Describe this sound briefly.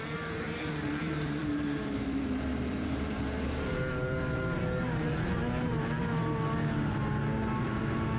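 Snowmobile engine running hard as the sled skims across open water.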